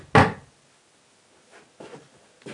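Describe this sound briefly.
Sharp knocks and taps on wood: a few soft taps.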